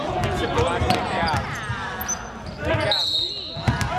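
A basketball bouncing on a wooden gym floor, a few irregular low thumps, under voices echoing in the hall. About three seconds in there is a short, steady high tone.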